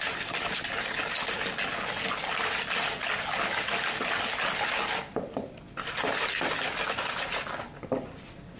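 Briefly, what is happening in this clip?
Wire whisk beating a wet egg-and-sugar mixture in a bowl: fast, even strokes with the wires clicking and scraping against the bowl.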